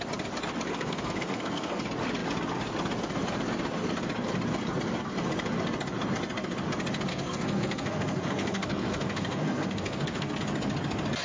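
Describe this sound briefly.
Antique Minneapolis Threshing Machine Co. tractor's engine running with a rapid, even clatter.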